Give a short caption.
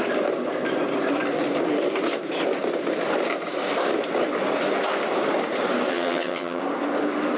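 Lisbon electric tram running along street rails, heard from inside the car: a steady noise of wheels and motor with scattered clicks and rattles.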